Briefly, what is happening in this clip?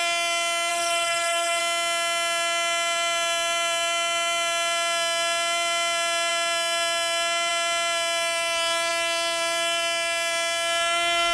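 MP Jet .061 model airplane engine running flat out on a test stand at about 20,000 rpm, a steady high-pitched buzz with no misses.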